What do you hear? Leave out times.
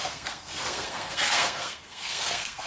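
String mop scrubbing a rough stucco wall to wash off old kitchen grease: a run of uneven rubbing strokes.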